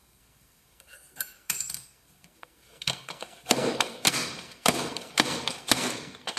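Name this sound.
tapping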